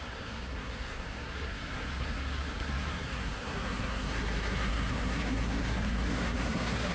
Innstraße, Innsbruck, Österreich - Morgenstimmung vor dem Haus mit Regen
vogelweide, waltherpark, st. Nikolaus, mariahilf, innsbruck, stadtpotentiale 2017, bird lab, mapping waltherpark realities, kulturverein vogelweide, morgenstimmung vogelgezwitscher, autos auf nasser fahrbahn
Innsbruck, Austria